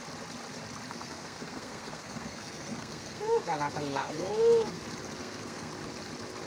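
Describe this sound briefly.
Steady trickle of water running through a shallow, muddy irrigation ditch.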